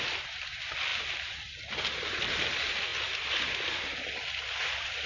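Tall grass and leafy brush rustling and swishing as people push a path through dense undergrowth, the stems brushing close past the microphone. It is a continuous rough rustle that swells and eases a little without stopping.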